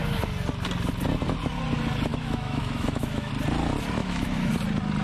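Trials motorcycle engine running at low revs, its pitch rising and falling as the throttle is worked, with many short knocks and clatter over it.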